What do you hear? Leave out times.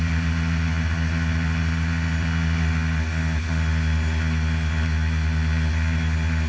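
Snowmobile engine running at a steady cruising speed, a constant drone that barely changes in pitch or loudness, heard from the rider's helmet.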